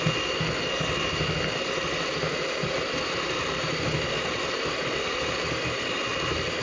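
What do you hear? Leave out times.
Electric hand mixer running steadily, its beaters whipping egg yolks, whole eggs and sugar in a plastic bowl.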